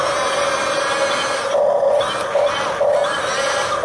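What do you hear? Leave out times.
Electric motors and plastic gearboxes of a 1:12-scale Huina RC excavator whining steadily as it drives on its tracks.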